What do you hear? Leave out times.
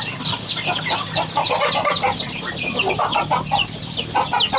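Chickens clucking and calling.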